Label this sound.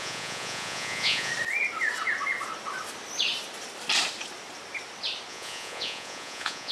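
birds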